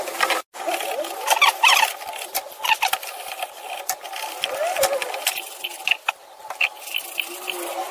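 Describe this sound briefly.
A utility knife scraping and shaving the edge of a plastic cyclone cone in short, irregular strokes, with scattered clicks and light knocks as the plastic part is handled.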